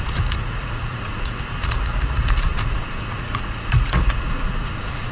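Typing on a computer keyboard: irregular key clicks, with one louder knock about four seconds in.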